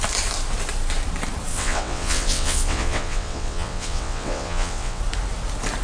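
Scattered soft rustles and light steps of a young calf's hooves on a straw-bedded barn floor, over a low steady rumble.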